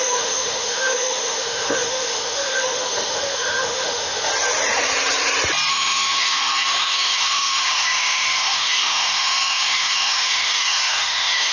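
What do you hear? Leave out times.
Electric angle grinder with a sanding disc, running and sanding a wooden block.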